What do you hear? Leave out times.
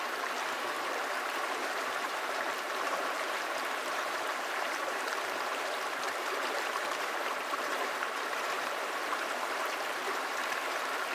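Shallow creek running over rocks: a steady, even rush of flowing water.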